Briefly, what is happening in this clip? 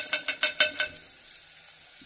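Onion, garlic and cumin frying in hot mustard oil, a steady sizzle, while a metal ladle scrapes and taps against the aluminium pot.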